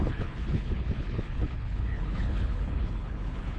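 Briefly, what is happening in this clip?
Gypsy safari jeep driving along a rough forest track: a steady low engine and road rumble with scattered knocks from the jolting, and wind buffeting the microphone.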